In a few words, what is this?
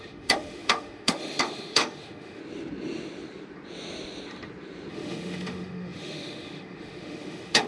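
hammer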